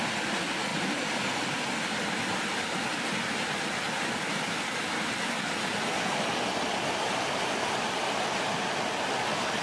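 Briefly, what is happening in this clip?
Waterfall rushing and splashing down over rocks, a steady roar of water.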